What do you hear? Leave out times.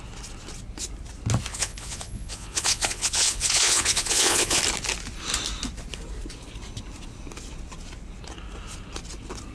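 A foil wrapper of a Panini Contenders Draft Picks football card pack being torn open and crinkled by hand.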